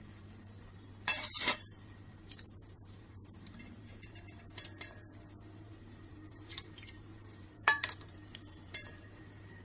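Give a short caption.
A ladle clinking and scraping against a steel cooking pot while a broth is stirred.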